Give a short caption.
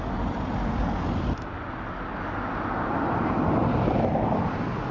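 Vans driving past on a road.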